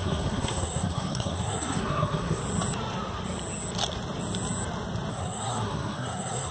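Outdoor background with a steady low rumble and a short high-pitched beep repeating about once a second, with a few faint crinkles from a chips packet being handled.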